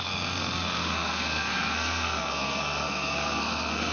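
Racing go-kart engine running at speed around the track, a steady drone whose pitch wavers slightly.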